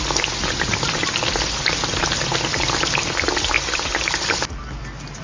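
Penne with tomatoes and garlic sizzling in a hot pan: a dense crackling hiss with many small pops. The higher part of the hiss drops away suddenly about four and a half seconds in.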